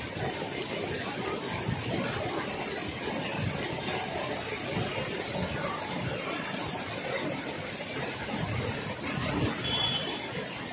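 Heavy rain and floodwater rushing across a road, with vehicles driving through the water, in a dense steady wash of noise that fades out near the end.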